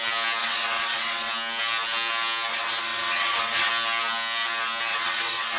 Tesla Coil - Electricity
Tesla Coil Electricity
Recorder: Zoom H1
constant, tesla-coil, Electricity, thunder, energy, loud, shock